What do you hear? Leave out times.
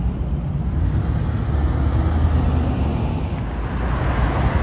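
Road traffic noise: tyres and engines of cars going by over a steady low rumble.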